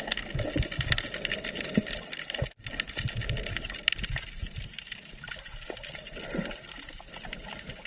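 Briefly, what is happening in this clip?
Water sloshing and gurgling around a camera at or below the surface while snorkeling, with irregular low thumps of moving water under a steady high hiss.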